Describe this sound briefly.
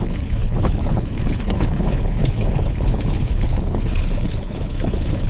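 Wind rumbling on the microphone of a handlebar-mounted action camera, over the crunch and rattle of a bicycle rolling on a gravel trail. Short knocks from bumps in the surface come now and then.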